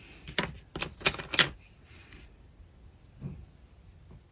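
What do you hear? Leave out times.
Brutfuner oil-based colored pencil scratching softly on paper as it is coloured with.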